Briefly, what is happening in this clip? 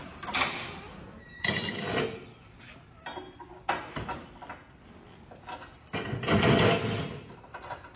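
Steel tooling being handled at the punch station of an Edwards 60-ton ironworker: a string of irregular metal clanks, knocks and wrench clicks as the punch and die are changed.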